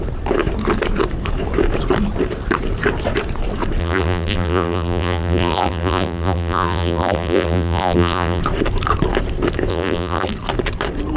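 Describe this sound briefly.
Close-up biting and chewing of brittle baked clay pot pieces coated in cream paste: a long run of sharp, crisp crunches at irregular spacing, some louder than the rest.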